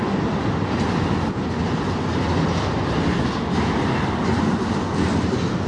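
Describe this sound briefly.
Freight cars of a manifest train rolling past: a steady loud rumble of steel wheels on rail, with repeated clicks and clanks as the wheels pass over rail joints and a faint steady whine underneath.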